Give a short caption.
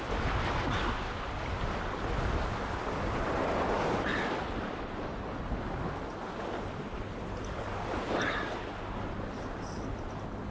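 Wind buffeting the microphone over harbour water washing against shoreline rocks.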